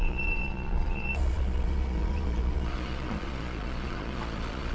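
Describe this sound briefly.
Kubota compact track loader's diesel engine running steadily under work.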